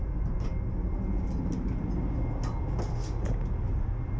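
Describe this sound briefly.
Cabin noise of a Eurostar high-speed train running at speed: a steady low rumble with scattered clicks and rattles.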